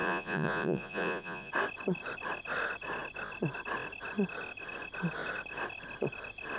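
Crickets chirring steadily, with short falling calls repeating every half second to a second over them.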